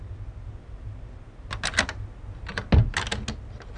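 Footsteps on a hard floor walking away: a couple of sharp steps, then a quicker run of clicks and knocks with one dull thump about three seconds in, the loudest sound.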